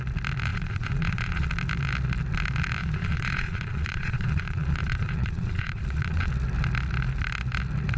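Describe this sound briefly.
Steady wind rush on a bike-mounted camera's microphone, with road noise from racing bicycles riding in a pack on asphalt.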